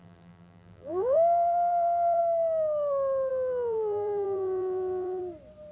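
Wolves howling. One long howl rises steeply about a second in, holds, then slowly falls in pitch. A second, higher howl joins about four seconds in and carries on briefly after the first stops, falling away near the end.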